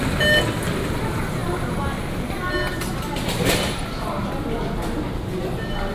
Huanbei Station, Zhongli, Taoyuan City - walking at MRT station
Walking at MRT station, from the station platform, Through the hall, To export direction
Binaural recordings, Sony PCM D100+ Soundman OKM II
Taoyuan City, Taiwan, February 2018